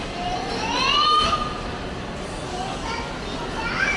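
Shopping-mall ambience of indistinct voices, with a child's loud call rising in pitch about a second in, the loudest sound.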